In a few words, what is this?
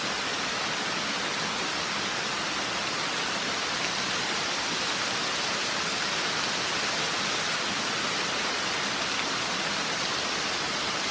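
rain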